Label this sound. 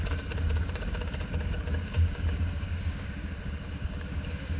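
motorcycle engine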